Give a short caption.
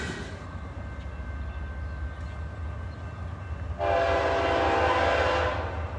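Diesel freight locomotive's air horn sounding several blasts over the steady low rumble of the train.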